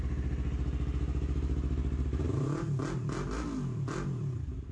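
Yamaha YZF-R3's 321cc parallel-twin engine through an Akrapovic slip-on exhaust, idling steadily, then revved in about three quick throttle blips a couple of seconds in before settling back to idle.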